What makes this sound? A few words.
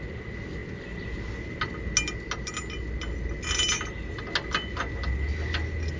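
metal hardware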